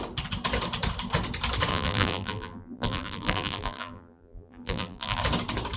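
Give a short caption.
Typing on a computer keyboard: rapid key clicks in several runs.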